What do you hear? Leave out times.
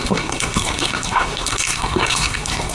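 Close-miked eating of iced gingerbread: biting and chewing, with a steady run of crunches and crackles from the cookie and its hard sugar icing.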